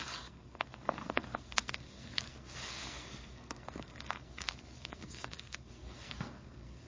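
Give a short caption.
Hands crumbling and squeezing a crumbly mass of Comet and Ajax scouring powder mixed with gym chalk, giving irregular soft crunches and crackles as the clumps break and the powder falls. The crunches come in clusters, some louder, with short quieter gaps between.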